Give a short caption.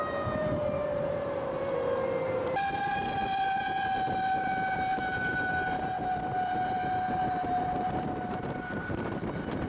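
Outdoor tornado warning siren wailing.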